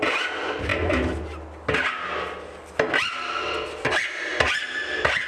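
Single-cut bastard file rasping in long strokes along the cut steel rim of a 55-gallon drum, deburring the freshly cut edge. There are a few sharp clicks in the second half.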